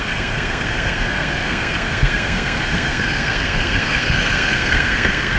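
Monte wicker toboggan's wooden runners sliding over the asphalt road, a steady scraping hiss that grows a little louder in the second half. A single knock about two seconds in.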